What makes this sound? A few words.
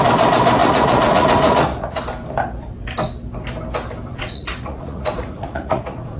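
sewing machine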